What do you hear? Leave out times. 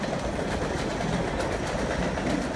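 R188 subway trains on the elevated 7 line.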